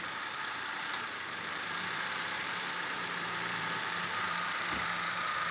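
Toyota Passo engine idling with the AC compressor switched on, with a steady whine from the drive belt and compressor that grows a little louder in the second half; the belt and compressor are noisy.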